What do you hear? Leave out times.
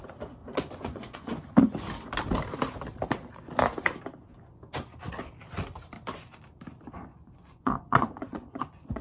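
Toy packaging being handled and opened: irregular crinkling and tearing of plastic and cardboard, with many small clicks and knocks of plastic parts.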